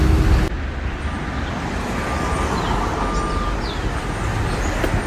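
Outdoor street ambience: a steady low hum of distant traffic, with a few faint high chirps. The sound drops suddenly in level under half a second in.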